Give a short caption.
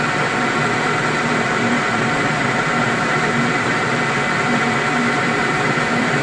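Metal lathe running steadily under a turning cut, the cutting tool taking metal off a slender bar held in the chuck. A mild chatter of the tool against the thin workpiece sounds over the hum of the machine.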